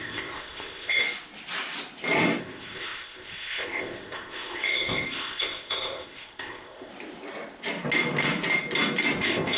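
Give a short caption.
Metal clinks and taps from a nut and tool being worked on the threaded rod end at the top of a steel auto lift post. The clinks are irregular, with brief metallic ringing.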